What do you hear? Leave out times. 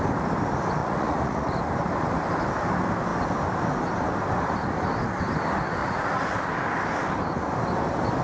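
Steady road noise of a car being driven along at an even pace: a constant noise of tyres and engine with no sudden events.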